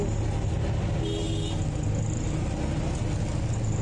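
Motor rickshaw engine running under way, heard from inside the open passenger cab as a loud, steady low rumble with road noise.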